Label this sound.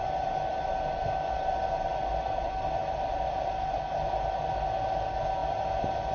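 hot-air blower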